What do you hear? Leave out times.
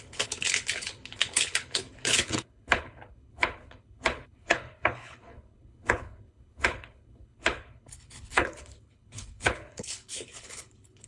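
Kitchen knife chopping vegetables, among them an onion, on a plastic cutting board.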